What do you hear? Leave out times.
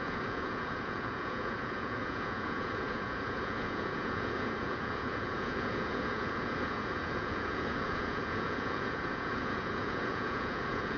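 Steady road noise of a moving vehicle.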